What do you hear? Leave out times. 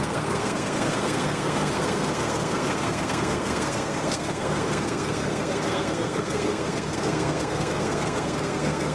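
Small excursion boat's engine running steadily under way: an even drone with several steady low tones.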